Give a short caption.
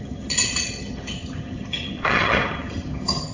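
Forks and spoons clinking and scraping against glass bowls of noodles during eating.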